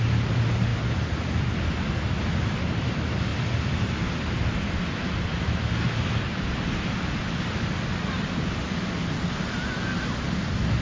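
Surf breaking and washing up a sandy beach, a steady rushing hiss, with wind buffeting the microphone as a low rumble that grows stronger near the end.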